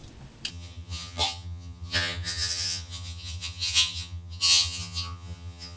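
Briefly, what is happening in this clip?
Bathroom handling sounds.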